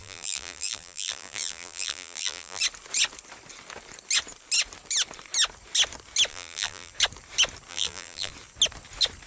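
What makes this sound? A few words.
saddle tack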